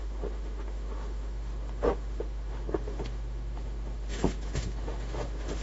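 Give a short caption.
Paper edges being inked: scattered light taps and short brushing rubs of an ink pad against paper.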